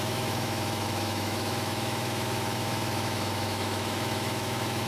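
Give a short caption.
1995 Haas VF-3 CNC vertical mill running, its endmill cutting pockets in an aluminium block: a steady hum with several held tones over a hiss, unchanging.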